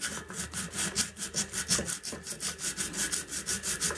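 Sandpaper rubbed back and forth over the joint seam of a bicycle rim in quick, even strokes, smoothing the seam so the rim-brake pads wear less.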